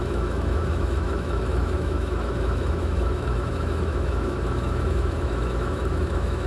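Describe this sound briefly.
J2Fab Cobra high-output alternator spinning on a test bench and charging through its external regulator, with a steady hum from the bench drive and a whine.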